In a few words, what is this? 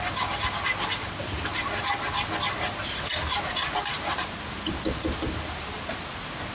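whisk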